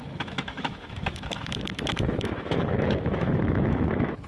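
Wind buffeting the phone's microphone over the rumble and clatter of a Wiegand alpine coaster cart running fast down its steel tube track. The sound grows louder about two seconds in and drops off suddenly near the end.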